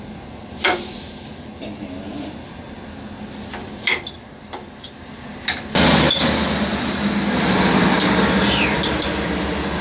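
Spanner clinking sharply against engine fittings, two louder knocks and a few lighter ticks. About five and a half seconds in, a steady mechanical noise starts suddenly and keeps on.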